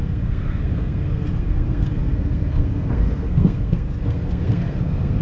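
Low, steady rumble of a heavily loaded van rolling slowly onto a ferry deck, heard from inside the cab. About three and a half seconds in there is a single thump as the low-riding van jolts over the ramp.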